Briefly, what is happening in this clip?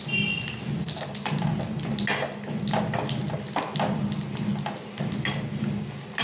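Cashews and raisins frying in ghee in a steel kadai: a steady sizzling, bubbling sound with scattered sharp clicks, and a steel spoon stirring and scraping against the pan now and then.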